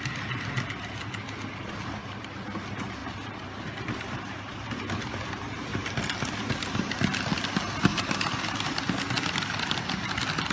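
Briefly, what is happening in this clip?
Märklin H0 model freight train rolling along metal M-track: a steady, rapid run of fine clicks and rattle from the wagon wheels on the rails.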